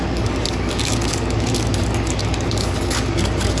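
Foil wrapper of a sports-card pack crinkling and crackling in the hands as it is worked open: a run of small, sharp crinkles, one a little louder about three seconds in.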